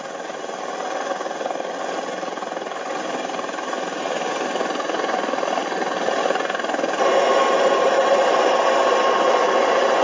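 V-22 Osprey tiltrotors running their engines and rotors on the flight line: a steady rushing drone that slowly grows louder, with a steadier hum joining about seven seconds in. It is heard through a TV set's speaker, thin with no deep bass.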